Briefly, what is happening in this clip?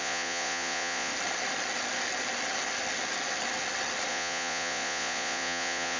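Electric blender running steadily at full speed, blending a wet chutney mixture of herbs, tomato and yogurt.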